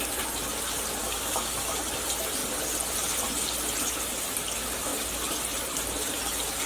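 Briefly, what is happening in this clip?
Steady rushing, trickling noise like running water.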